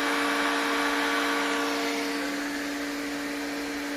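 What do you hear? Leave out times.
Steady electrical hum made of several fixed tones over a light hiss.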